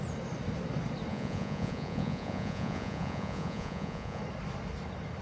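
Stone-laden open box wagons of a freight train rolling past on the rails, a steady rumble that eases off a little near the end as the last wagon draws away.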